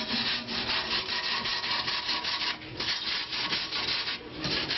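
A hand tool scraping rust off a car's steel floor pan in rapid back-and-forth strokes, with a couple of short breaks.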